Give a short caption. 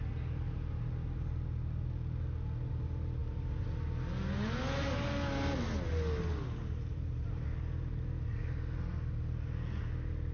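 Snowmobile engine running while riding along a trail, its pitch rising and falling with the throttle.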